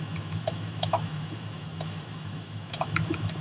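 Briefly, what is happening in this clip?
Irregular sharp clicks of a computer mouse and keyboard, some in quick pairs, over a steady low hum.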